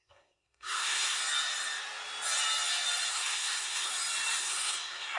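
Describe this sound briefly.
Circular saw cutting through a particle board sheet in two stretches, the blade spinning down after each.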